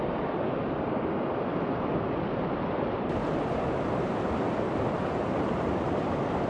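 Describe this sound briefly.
Steady rush of a mountain river's flowing water, a constant even noise.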